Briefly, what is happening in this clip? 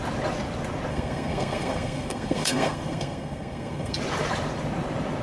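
Steady low rush of river water, with faint crackles from a small stick campfire being poked with a stick.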